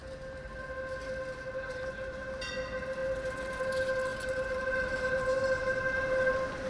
Tram in the Grote Halstraat
Tram, cycles and some pedestrians passing. Recorded in the Grote Halstraat in Den Haag (The Hague).
Zoom H2 recorder with Sound Professionals SP-TFB-2 binaural microphones.
The Hague, The Netherlands, 8 October 2009, 20:02